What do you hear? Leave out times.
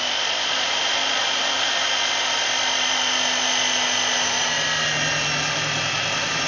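Drill press starting with a short rising whine and drilling through a steel plate with a resharpened twist drill bit, running steadily with cutting noise.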